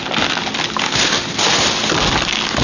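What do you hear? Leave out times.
Plastic grocery bag rustling and crinkling as items are pulled out of it.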